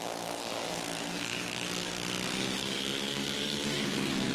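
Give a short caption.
Alcohol-burning dirt-oval racing karts' small single-cylinder engines running flat out.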